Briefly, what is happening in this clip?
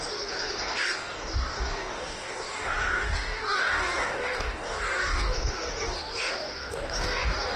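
Birds calling, among them harsh crow caws and short chirps scattered throughout, over a steady hiss of flowing river water.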